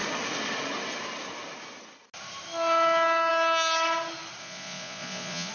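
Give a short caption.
Electric commuter trains (KRL Commuter Line) approaching and passing with wheel rumble.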